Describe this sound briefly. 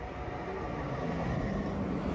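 Long Island Rail Road M3 electric multiple-unit train pulling into the platform, its running noise growing steadily louder as the front car draws level and the cars roll past.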